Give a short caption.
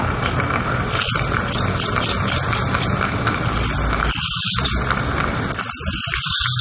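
Satelec piezoelectric ultrasonic handpiece with a Perfect Margin insert working along tooth margins with its water spray.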